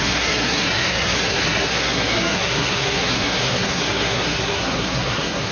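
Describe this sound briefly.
Venera 14 lander's microphone recording from the surface of Venus, a microphone built to pick up atmospheric wind noise: a steady hiss.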